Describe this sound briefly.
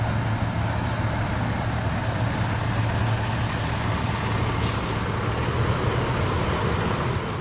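Steady low engine hum of a large vehicle running close by, under general street-traffic noise.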